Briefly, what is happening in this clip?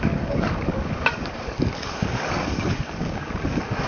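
Wind buffeting the microphone: a steady low rumble, with a few faint clicks.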